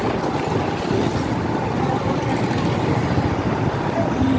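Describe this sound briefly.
Wind buffeting the microphone over the steady engine and road noise of a moving motor two-wheeler in street traffic.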